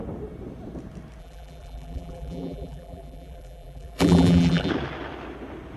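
A single shot from a .50-caliber sniper rifle about three and a half seconds in, its report echoing away across the range for over a second.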